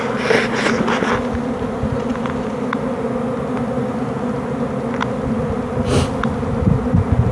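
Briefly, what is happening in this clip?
A honeybee swarm in flight: the steady hum of many bees' wings.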